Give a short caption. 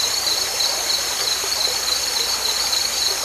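Crickets trilling in a steady chorus, a high, rapidly pulsing drone, over the continuous rush of flowing river water.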